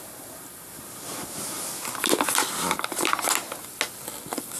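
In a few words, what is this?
plastic packaging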